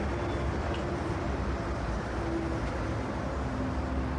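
Steady low rumble of road traffic from a nearby highway, with no clear single event.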